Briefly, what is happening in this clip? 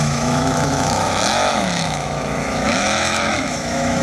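Formula Offroad buggy's Chevrolet 350 LT1 V8 revving hard as it climbs a steep sand hill, its pitch rising and falling repeatedly.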